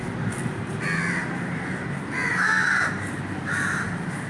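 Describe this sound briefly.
Crows cawing: short harsh caws in loose runs of three or four.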